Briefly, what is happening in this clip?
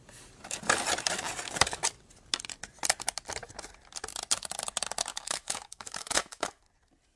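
Plastic toy packaging crinkling and tearing as it is worked apart by hand.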